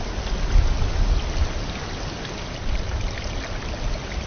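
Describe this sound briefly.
Steady rain.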